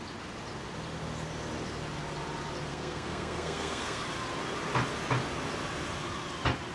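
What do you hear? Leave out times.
A 2015 Yamaha XJR400R3's air-cooled inline-four idling steadily through its aluminium silencer.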